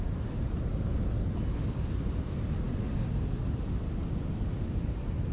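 Sea surf breaking on rocks, a steady rush with wind rumbling on the microphone.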